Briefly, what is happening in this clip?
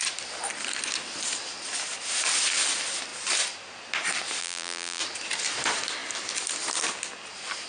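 Newsprint rustling and crinkling under bare hands: palms rubbing and sliding over the open pages, and pages being turned, in a long run of soft rustles broken by sharp crackles.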